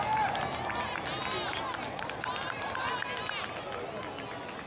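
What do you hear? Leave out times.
Many high-pitched voices of youth footballers and sideline spectators calling out at once.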